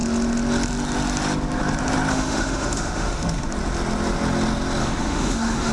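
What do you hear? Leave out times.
Camaro SS 1LE's V8 engine running on the straight, heard from inside the cabin.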